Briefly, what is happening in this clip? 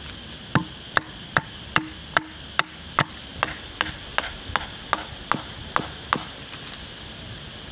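Fresh wood being chopped and split with a blade.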